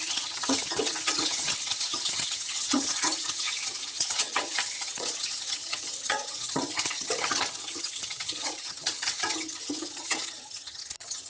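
Chopped shallots, garlic, curry leaves and bay leaves sizzling in hot oil in a stainless steel kadai, stirred with a steel spoon that scrapes and clicks against the pan. A steady hiss with frequent short clinks of the spoon.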